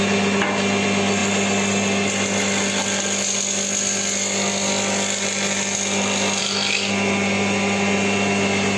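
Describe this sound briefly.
Woodworking machine's surface planer (randa) running steadily with a motor hum, its four freshly sharpened blades set slightly lower, a wooden strip fed across the cutter block in a few louder passes.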